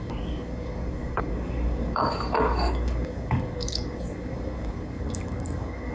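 Kitchenware being handled: a few light knocks, then two louder glassy clinks about one and a half seconds in, over a low steady hum.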